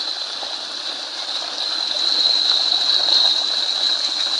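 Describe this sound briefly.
Water gushing from a pipe into a concrete irrigation tank and spilling out through an outlet onto the ground, a steady rushing splash.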